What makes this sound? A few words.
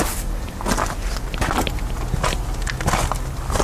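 footsteps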